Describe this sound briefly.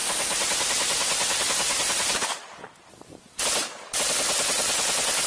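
AK-pattern rifle firing rapid strings of shots.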